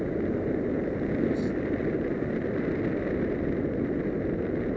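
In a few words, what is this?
longboard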